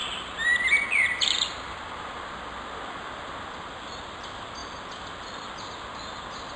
Žilinský lesopark Slovenská republika - Forest park, Žilina